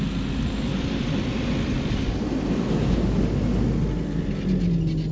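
Nissan Navara NP300 ute driving past on soft beach sand, towing a boat trailer: a steady engine hum whose tone sits lower near the end as it goes by.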